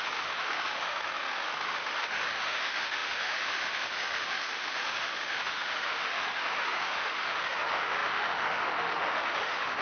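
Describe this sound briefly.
Strong wind rushing over the camera microphone during a paramotor's 360° spiral descent.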